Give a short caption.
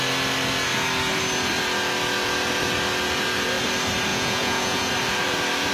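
An engine running steadily.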